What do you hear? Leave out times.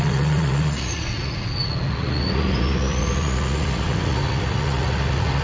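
Cummins ISX diesel of a 2008 Kenworth W900L heard from inside the cab, pulling hard up through the gears.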